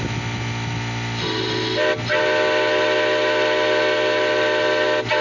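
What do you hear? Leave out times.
Multi-chime whistle blown on compressed air, sounding a loud chord of several notes held for long stretches. About half a dozen times the blow is briefly cut back and reopened, so the chord dips and sounds again.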